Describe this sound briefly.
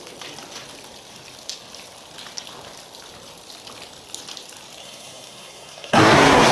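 Meltwater dripping from melting icicles, with scattered faint drips and small ticks of water and ice hitting the ground.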